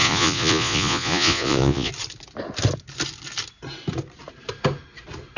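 Wrapped trading-card packs crinkling and rustling as they are taken out of their box, a dense crackle for the first two seconds or so, then a few separate knocks and rustles as the packs are stacked on the table.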